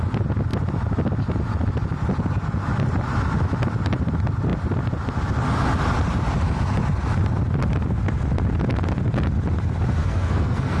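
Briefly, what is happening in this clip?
Steady road noise of a car travelling at highway speed, a low tyre and engine rumble with wind rushing at the microphone.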